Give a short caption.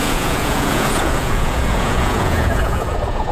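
Land Rover Discovery 3 engine running under load as it climbs a snowy slope, its tyres churning and spinning in deep snow.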